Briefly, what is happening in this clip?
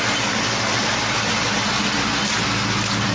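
Chevy 400 small-block V8 idling steadily through a true dual 3-inch exhaust with Magnaflow stainless mufflers, a low, even burble.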